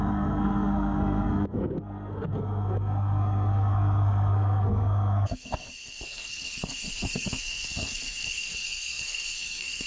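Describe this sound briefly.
Steady low hum of an aquarium water pump, picked up through the water by a camera inside the tank, with two short breaks.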